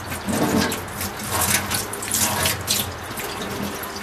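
Water running from a kitchen tap into the sink as something is quickly rinsed under it.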